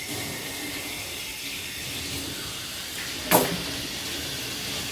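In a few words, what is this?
hiss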